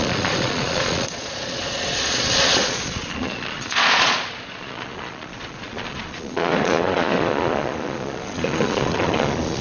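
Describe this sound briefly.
Small consumer firework fountains spraying sparks.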